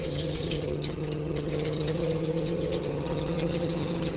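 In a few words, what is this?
rally car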